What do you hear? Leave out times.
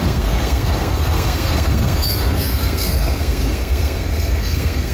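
Freight cars rolling through a sharp curve with a steady low rumble.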